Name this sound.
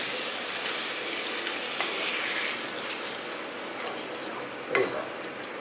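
frying food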